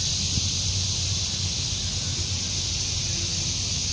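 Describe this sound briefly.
Steady high-pitched insect chorus.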